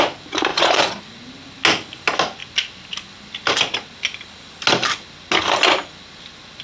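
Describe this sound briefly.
Casters salvaged from photocopiers, together with hard plastic and metal parts, clattering and rattling in a wooden drawer as a hand rummages through them.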